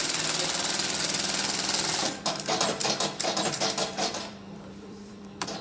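Industrial post-bed sewing machine stitching a leather wallet seam. It runs fast and unbroken for about two and a half seconds, then makes a few slower single stitches. It pauses for about a second with only a steady motor hum, then starts stitching again near the end.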